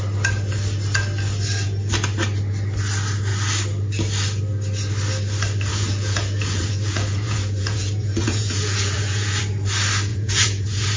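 Wooden rolling pin rolling pizza dough out on a floured wooden board: a soft rubbing with short breaks between strokes, over a steady low hum.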